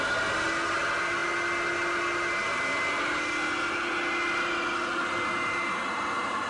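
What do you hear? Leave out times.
The two vacuum motors of an Ashbys Enforcer carpet cleaning machine starting up and running loudly: a rushing exhaust with a steady whine.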